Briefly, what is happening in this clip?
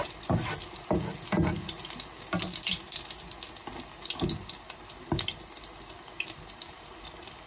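Okra-and-egg omelette frying in shallow hot oil in a pan.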